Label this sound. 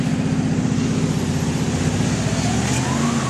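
truck engine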